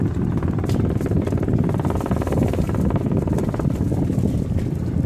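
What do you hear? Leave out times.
Wind buffeting the microphone: a loud, uneven rumble with no clear pitch.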